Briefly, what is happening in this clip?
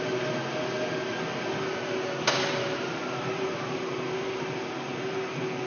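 Precor motorised treadmill running with a steady mechanical hum.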